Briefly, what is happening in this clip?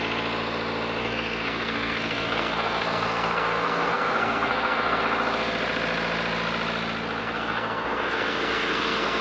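ARO 244 off-roader's engine idling steadily.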